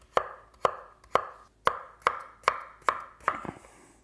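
Chef's knife dicing a raw peeled potato on a wooden cutting board: steady, even knife strikes about two a second, with a brief pause near the end.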